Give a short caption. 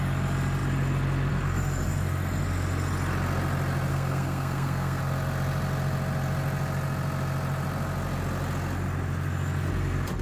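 Diesel engine of a Zega D335 drill rig running steadily.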